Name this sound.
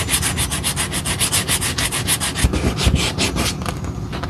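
sandpaper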